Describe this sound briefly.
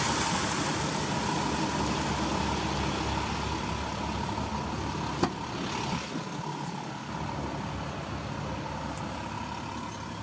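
2003 Ford F-150 XL pickup's engine idling steadily, under a constant hiss.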